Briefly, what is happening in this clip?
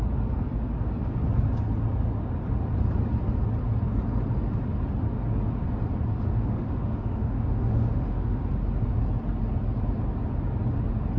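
Steady road and tyre noise from a moving car, heard from inside the cabin: an even low rumble with no let-up.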